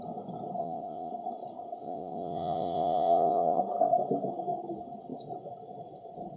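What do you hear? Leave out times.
Underwater sound of scuba divers breathing through their regulators.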